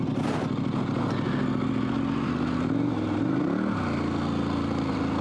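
KTM 1190 Adventure R's V-twin engine running under throttle through deep sand, its pitch dipping and climbing again about three and a half seconds in as the revs change. A short sharp clatter comes about half a second in.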